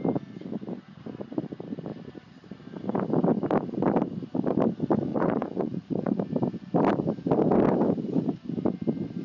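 Wind buffeting the microphone in irregular gusts, growing stronger about three seconds in and easing near the end.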